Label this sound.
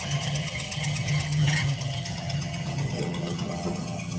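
quilting machine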